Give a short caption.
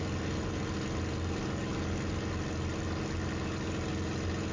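P-51D Mustang's Packard Merlin V-1650-7 V12 and propeller passing low.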